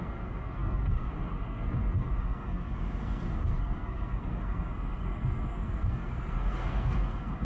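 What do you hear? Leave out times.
Steady road and engine noise heard inside a moving car's cabin, a low, even rumble of tyres on asphalt.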